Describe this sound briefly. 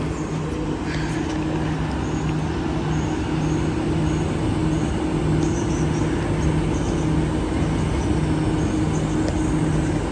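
Sydney Trains H set (OSCAR) electric train standing at the platform with its doors open, its on-board equipment giving a steady, pulsing hum.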